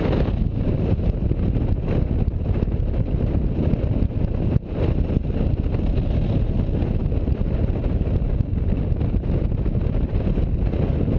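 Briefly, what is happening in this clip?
A touring motorcycle running at road speed, its engine under a steady low rumble of wind buffeting the microphone.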